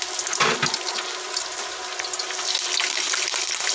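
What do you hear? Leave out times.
Hot cooking oil sizzling and crackling in a pan as breaded cabbage rolls are laid in to fry.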